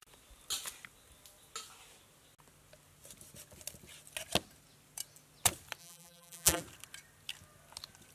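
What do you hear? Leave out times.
Knife chopping raw chicken on a wooden cutting board.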